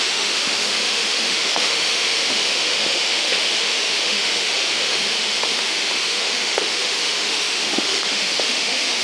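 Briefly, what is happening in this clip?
Steady rushing of water from a waterfall, with a few light clicks scattered through.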